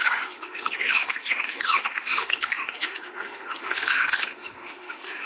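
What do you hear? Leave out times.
Dog chewing and gnawing on a carrot held in its paws.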